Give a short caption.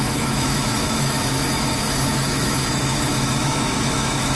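Steady in-flight aircraft noise heard on board a chase plane: a constant engine drone with steady whining tones over rushing air, unchanging throughout.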